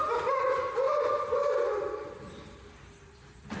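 A wordless high voice repeating a scooping note about twice a second, fading away within the first two seconds, then a single thump near the end.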